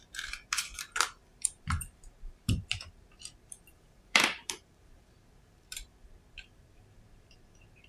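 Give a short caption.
Irregular small clicks and short scrapes as a plastic opening pick is worked around an iPhone 11's screen edge and the display is lifted open, with a few dull taps of the phone against a silicone mat.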